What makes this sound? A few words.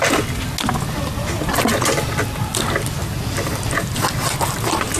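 rooster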